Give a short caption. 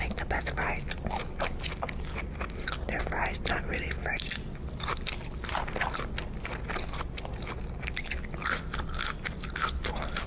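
Close-miked eating sounds: a person biting and chewing French fries, with a dense run of small wet mouth clicks and smacks.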